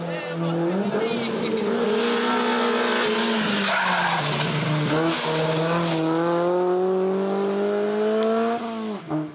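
Honda Civic hatchback race car driven hard through a hairpin, its engine note climbing with the revs and tyres squealing as it slides through the bend. The engine note drops sharply about nine seconds in, then runs lower as the car moves away.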